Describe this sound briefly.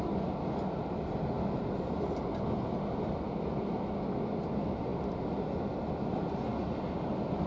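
Steady rumble of a railway passenger carriage running at speed, heard from inside the coach: wheels on the rails and the body of the carriage, even and unbroken.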